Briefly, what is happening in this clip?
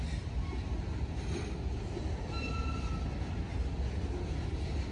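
Union Pacific freight train moving along the track: a steady, heavy rumble of the cars rolling on the rails, with a few short, faint wheel squeals.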